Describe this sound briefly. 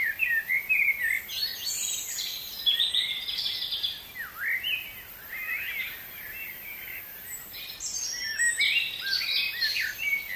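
Wild birds chirping and singing, many short calls and quick sweeping notes overlapping, coming and going in clusters.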